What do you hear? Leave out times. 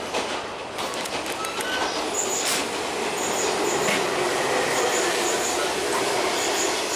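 JR 485-series electric train arriving at a station platform, its running noise growing louder as the cars roll past.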